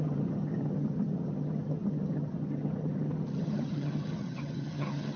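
Deep, steady rumble that does not let up. A set of higher tones begins over it just before the end.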